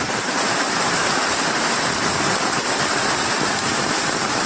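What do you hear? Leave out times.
Heavy monsoon rain pouring down steadily, with runoff water running across the ground.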